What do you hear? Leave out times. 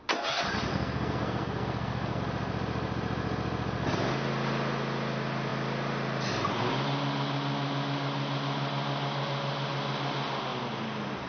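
Ariens IKON X zero-turn mower's engine: a few clicks.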